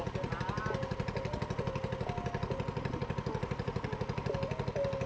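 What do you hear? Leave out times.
A small engine running steadily at an even speed, its rapid firing pulses regular throughout.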